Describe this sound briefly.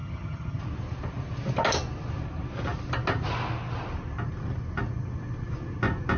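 Light clicks and knocks as the burners of a Suburban two-burner propane RV cooktop are lit by hand with a lighter.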